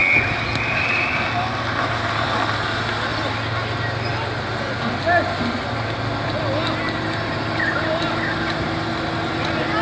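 Australian rules football umpire's whistle blown once near the start, a steady high tone held for about a second and a half, over scattered shouts from players and onlookers and a steady low rumble.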